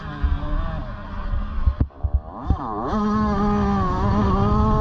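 Motocross bike engine running hard under throttle, with low wind rumble on the helmet microphone. About two seconds in the throttle is briefly shut. The engine then revs back up and holds steady at high revs.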